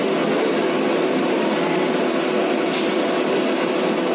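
Metal lathe running with its four-jaw chuck spinning, a single-point tool cutting a metal shaft and peeling off a continuous spiral chip: a steady machine drone with a dense hiss.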